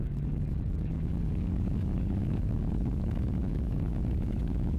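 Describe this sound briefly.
Heavy wind noise buffeting a microphone held outside a moving car. Underneath it.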